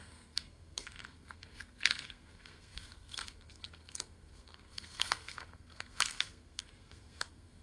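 Clear plastic piping bag packed with polystyrene foam beads crinkling and crackling as it is squeezed to push the beads out, in irregular sharp snaps with the loudest about one and a half seconds in and again about five and a half seconds in.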